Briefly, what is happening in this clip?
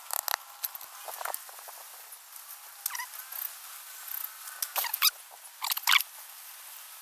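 Scattered rustling with sharp clicks and snaps of hands working sticks, string and a machete on the ground while setting a snare trap.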